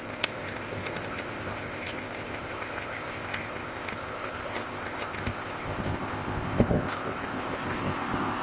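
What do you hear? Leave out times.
Steady drone of idling engine machinery at a road-accident rescue, with a constant hum. A few faint clicks.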